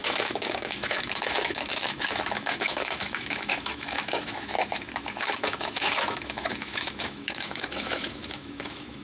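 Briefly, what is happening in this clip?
Foil wrapper of an Upper Deck Series One hockey card pack crinkling as it is handled and torn open.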